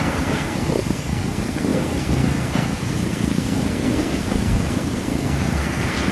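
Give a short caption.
Norwegian Forest Cat purring, a steady low rumble.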